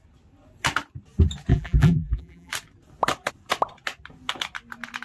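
Irregular sharp plastic clicks, snaps and knocks as batteries and battery covers are fitted into a toy remote-control truck and its transmitter. Some knocks are heavier thuds. A brief low steady hum comes near the end.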